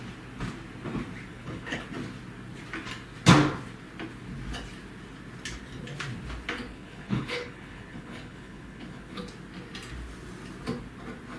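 Scattered small clicks and knocks of a plastic-and-metal holder being worked by hand onto the mounting screws of the ArcDroid CNC's carriage, a tight fit, with one louder knock about three seconds in.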